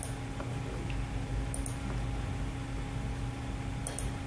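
Computer mouse clicking: three quick pairs of sharp clicks about two seconds apart, over a steady low hum.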